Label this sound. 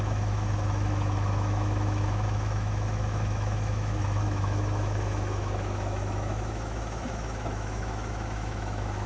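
diesel engine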